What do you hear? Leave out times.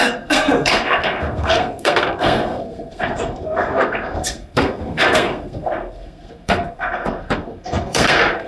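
Foosball table in play: a fast, irregular run of sharp knocks and clacks as the players' figures strike the ball and the rods bang against the table.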